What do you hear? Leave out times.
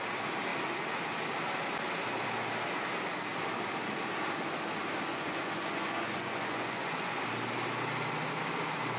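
Holden Clubsport V8 idling and running at low revs on the chassis dyno.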